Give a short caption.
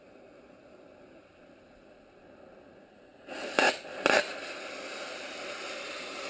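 Oxy-acetylene cutting torch hissing steadily as it cuts steel on a truck frame's front spring hanger, stopping and starting several times.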